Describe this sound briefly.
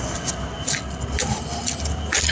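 Scattered clicks and knocks of a phone being handled while its holder moves along a street, over a low rumble.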